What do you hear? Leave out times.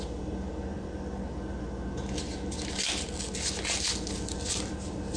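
Raw canned biscuit dough being peeled apart and set by hand on a pot pie filling in a glass baking dish: two spells of quick crackly tearing and rustling.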